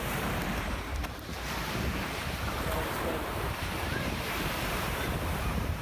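Strong lake breeze buffeting the microphone with a steady low rumble, over small waves washing on the lake shore.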